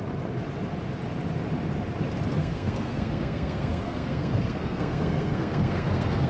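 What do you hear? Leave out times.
Automatic car wash heard from inside the car: cloth brushes rumble and slap over the body while water sprays on the glass, a steady dense wash of noise.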